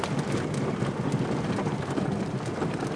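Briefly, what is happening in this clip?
Peugeot 306 crawling over a rough gravel and grass track: a steady low rumble of tyres and engine, with scattered crackles and clicks of loose stones under the tyres.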